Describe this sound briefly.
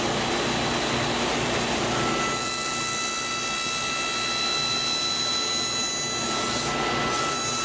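Table saw running steadily.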